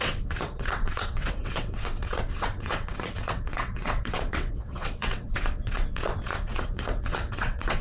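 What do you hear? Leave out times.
A deck of cards being shuffled by hand.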